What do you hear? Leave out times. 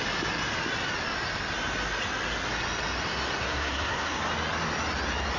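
Preo CX-003 toy quadcopter's small electric motors and propellers whining in flight, the pitch rising and falling as it is flown.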